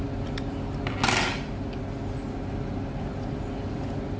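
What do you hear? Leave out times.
Steady low hum.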